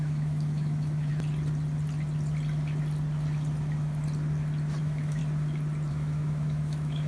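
A steady low hum at a constant pitch, with faint scattered ticks and light rustles over it.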